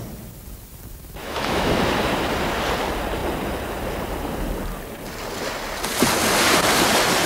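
Soft rush of sea waves washing ashore. It begins after about a second of near silence, eases off about four and a half seconds in and swells again near the end.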